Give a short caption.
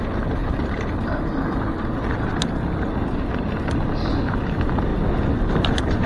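Mountain bike riding fast over a dirt and gravel track.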